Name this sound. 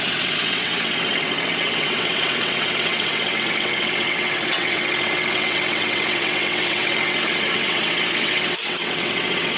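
skid steer engine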